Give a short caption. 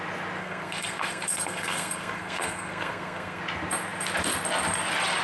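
Cream-point kitten playing with a feather wand toy on a hard floor: light taps, clicks and rustles of the toy and its paws.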